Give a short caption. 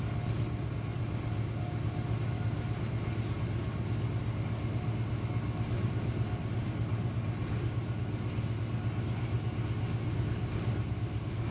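GE diesel-electric locomotive heard from inside its cab running at speed, a steady engine drone with track rumble and a constant hum.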